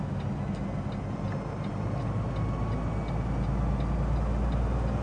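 Steady low engine and road rumble heard from inside a moving vehicle's cab, growing a little louder toward the end, with a light ticking about three times a second.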